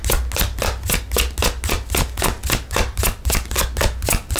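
A deck of tarot cards being shuffled by hand, the cards slapping together in a quick, even rhythm of about four strikes a second.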